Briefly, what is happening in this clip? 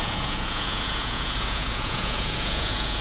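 Hypertherm HPR260XD plasma arc cutting torches on a CNC table cutting steel plate: a loud, steady hiss of the plasma arc with a constant high whistle running through it.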